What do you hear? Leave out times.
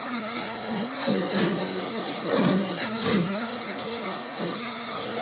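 Steady electrical hum with a high, thin whine from the room's electrical equipment, broken by scattered short clicks and knocks of hand tools working inside a metal electrical cabinet.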